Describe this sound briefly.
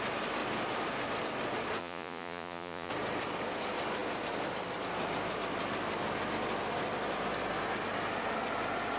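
Grain pouring from a trailer chute into a running grain auger's hopper: a steady, dense rush of falling grain with the auger's mechanical rattle and a few faint steady tones.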